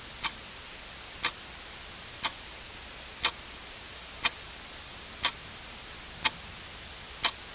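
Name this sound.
clock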